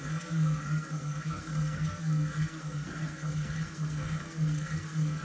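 Geared DC motor hand-cranked as a generator, running with a steady low hum and a gear whine that rises and falls with each turn of the crank, under load while charging a phone.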